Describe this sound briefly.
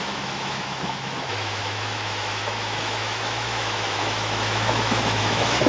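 Fast-flowing floodwater rushing steadily past, with the low hum of 4WD engines as the vehicles wade through it at walking pace.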